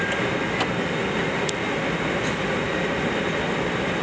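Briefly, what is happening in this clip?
A CTA 3200-series "L" train pulls out of an elevated station.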